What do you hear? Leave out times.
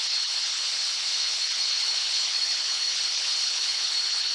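Router spindle on a homemade CNC running with a V-bit cutting into wood: a steady high whine over a hiss of cutting.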